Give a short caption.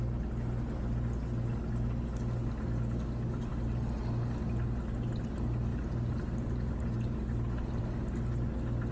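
Reef aquarium's running water system: a constant trickle and pour of circulating water over a steady low pump hum that pulses evenly and rapidly.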